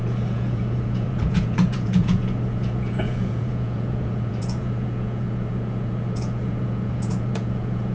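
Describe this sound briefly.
A steady low electrical hum with sparse light clicks and taps.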